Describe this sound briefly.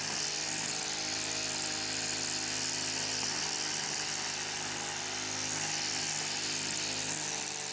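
KPT Shakti SPBC 38 petrol brush cutter's 38cc four-stroke engine running steadily while its nylon-line trimmer head cuts grass. The sound dips briefly a few times.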